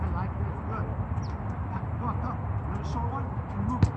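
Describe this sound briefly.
Light taps of a soccer ball being dribbled on a hard outdoor court.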